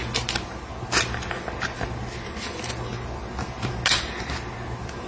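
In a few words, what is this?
trading cards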